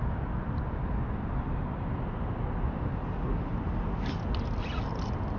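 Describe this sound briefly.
Steady low rumbling outdoor noise on the microphone.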